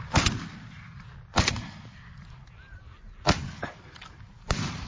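Four shotgun shots fired at ducks overhead, each a sharp report with a short ringing tail, coming irregularly about one to two seconds apart.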